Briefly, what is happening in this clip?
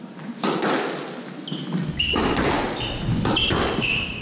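Squash rally.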